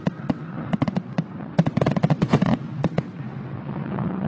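Fireworks finale barrage: a rapid string of aerial shell bangs and crackles, densest about two seconds in and thinning out after about three seconds into a lingering rumble.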